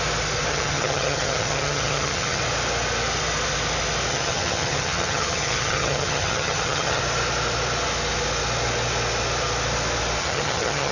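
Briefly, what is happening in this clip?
Sumo SU-35 355 mm (14-inch) abrasive cut-off saw with a copper-wound motor, its disc grinding through a steel I-beam under load: a loud, steady grinding whine.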